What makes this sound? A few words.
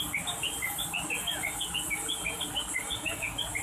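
birds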